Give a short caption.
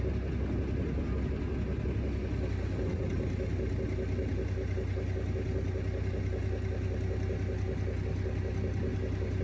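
Diesel engine of the crane truck running steadily at a fast idle as it powers the crane lifting the FV432's engine pack out.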